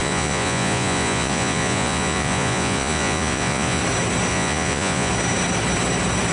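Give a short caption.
Valve-grinding machine running while a grinding tool refaces the seat of a ship's main-engine exhaust valve: a steady, loud machine noise with a low hum and a constant high whine.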